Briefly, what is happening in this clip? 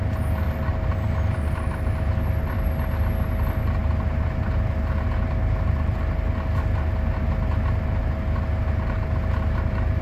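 Scania DC09 five-cylinder diesel of a Scania K320UA articulated bus idling, heard from inside the passenger cabin: a steady low rumble with a constant whine over it.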